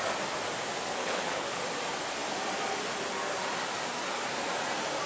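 Water pouring from spouts in a rock wall and splashing into a thermal pool, a steady rushing splash.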